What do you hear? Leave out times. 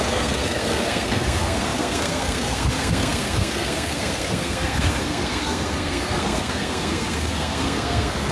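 Pedestrian street ambience.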